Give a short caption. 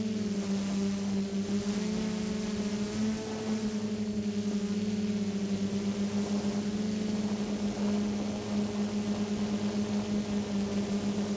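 DJI F550 hexacopter's motors and propellers humming steadily.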